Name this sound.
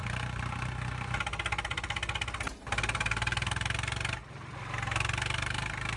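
tractor engine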